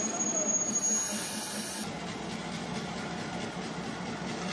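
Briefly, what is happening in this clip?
Orange diesel-electric locomotive hauling a train of blue passenger coaches slowly past: engine running with wheels rolling on the rails.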